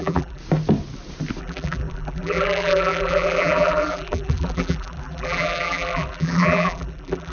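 Sheep bleating in a barn: two long drawn-out calls and a short one, with a few sharp knocks in the first second.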